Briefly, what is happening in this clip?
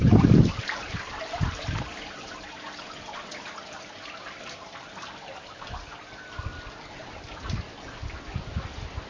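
Water trickling and splashing steadily from a small decorative waterfall into a pool.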